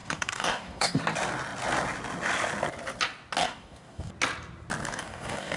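Skateboard rolling, its wheels running over the ground, with a string of sharp, irregular clacks and knocks from the board.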